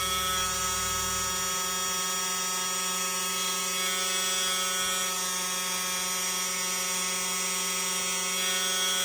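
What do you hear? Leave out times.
Small electric motor driving a 3D-printed resin gear pump, running steadily with a whine of many steady tones.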